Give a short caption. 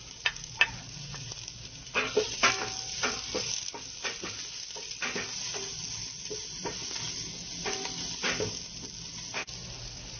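Onion and ginger sizzling in oil in a stainless steel pot, stirred and scraped with a wooden spoon in many short strokes.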